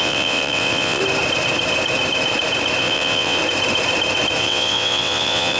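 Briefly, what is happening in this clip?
Two BR Class 20 diesel locomotives working in tandem, their English Electric engines running with a loud, steady high turbocharger whistle over the engine and wheel noise.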